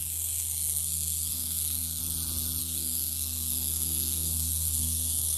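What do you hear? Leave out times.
Northern Pacific rattlesnake rattling its tail: a steady, unbroken high buzz, the rattlesnake's defensive warning. A faint low hum lies underneath.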